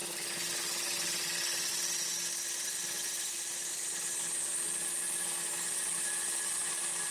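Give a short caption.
Walnut being turned on a wood lathe: a turning chisel cutting the spinning wood makes a continuous high hiss over the lathe motor's steady hum.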